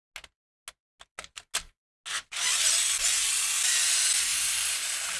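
A few short clicks, then a Ryobi cordless screwdriver runs for about three seconds, driving a bolt into the CNC gantry's aluminium plate.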